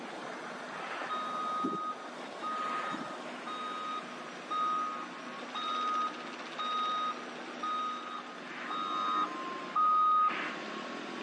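Telehandler's reversing alarm beeping at one steady pitch, about once a second, over its engine running; the beeps stop about ten and a half seconds in.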